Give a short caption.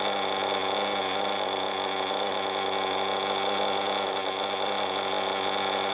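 Veco .21 two-stroke nitro engine of a Kyosho Baja Body RC buggy running at a steady speed with the car up on a stand and its wheels spinning free. A steady, high-pitched buzz with no revving.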